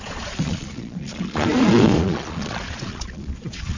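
Water splashing and rushing around a rowed river boat, swelling and fading about every two seconds, with wind rumbling on the microphone.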